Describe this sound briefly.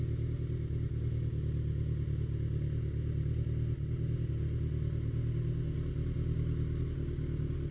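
Kawasaki ZX-14R's inline-four engine running steadily at low revs as the motorcycle creeps across a parking lot and comes to a stop.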